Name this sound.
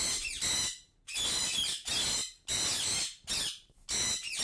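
parrot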